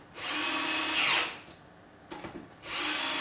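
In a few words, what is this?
drill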